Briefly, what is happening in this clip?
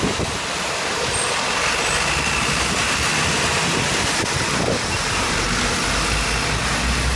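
Street traffic noise at a busy intersection.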